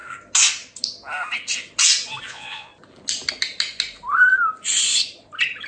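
Budgerigar chattering: a rapid run of short, high, scratchy chirps and clicks, with one brief rising-and-falling whistle about four seconds in.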